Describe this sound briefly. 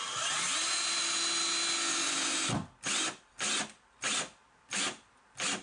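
Cordless drill driving a 2.5-inch coarse drywall screw through the cabinet back into a wall stud.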